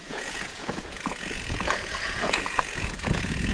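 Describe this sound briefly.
Fat-tyre mountain bike ridden over rough trail: tyre rumble and wind on the microphone, with frequent rattling clicks from the bike.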